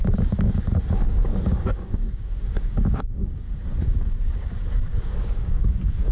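Wind buffeting the camera microphone in a heavy, steady rumble, over small waves lapping on a sandy shore. The sound breaks off for an instant a little over three seconds in.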